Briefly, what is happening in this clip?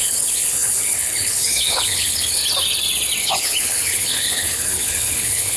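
Farmyard ambience over a steady high insect hiss.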